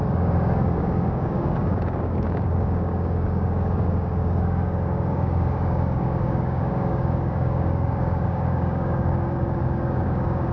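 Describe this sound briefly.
Light single-engine airplane's piston engine and propeller droning steadily, heard inside the cabin.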